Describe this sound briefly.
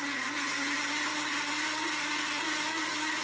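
A large hole saw in a drill press at its slowest speed cutting through quarter-inch steel plate under light pressure. The teeth grind steadily, with a high ringing tone over a lower, wavering drone.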